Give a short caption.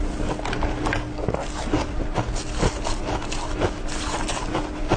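Shaved ice being bitten and chewed, a dense run of crisp crunching and crackling.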